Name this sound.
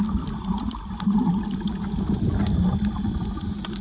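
water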